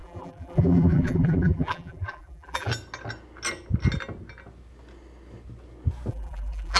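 A metal lathe tool-rest banjo is slid and handled on the lathe bed ways. There is a scraping slide of about a second, then a run of sharp metallic clicks and knocks, and a louder clank near the end.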